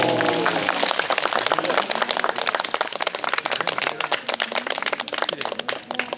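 Spectators applauding with many hand claps that gradually die away, with voices exclaiming at the start.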